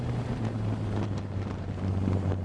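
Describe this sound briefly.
ParkZone T-28 Trojan RC plane's electric motor and propeller heard from on board. It starts as a low whir with wind rush at low throttle.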